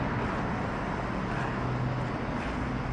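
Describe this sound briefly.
City street traffic noise: a steady rumble of cars with a low hum underneath.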